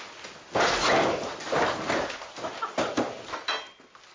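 Rustling and knocking as long pipes and white plastic sheeting are handled and carried, in irregular bursts that die down near the end.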